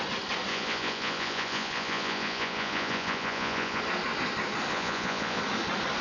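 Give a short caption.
GWR Manor-class 4-6-0 steam locomotive 7812 Erlestoke Manor pulling away with a train: its exhaust beats grow louder and quicker as it approaches.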